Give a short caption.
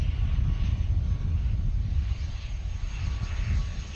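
ATR 72 twin-turboprop airliner passing close on final approach. Its propellers and turbines drone over a steady low rumble.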